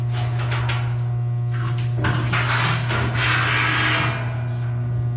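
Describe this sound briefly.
Steady electrical mains hum from the switchgear, with repeated scraping and rustling as the outer sheathing is pulled off a cable.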